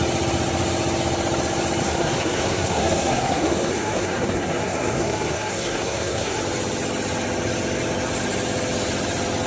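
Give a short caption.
Automatic band-saw log cutter for toilet-paper and kitchen-towel rolls running with a steady mechanical hum.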